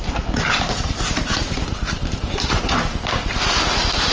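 Cardboard box being opened by hand: irregular taps and knocks of the lid and flaps, then a scraping slide near the end as the inner box is pulled out.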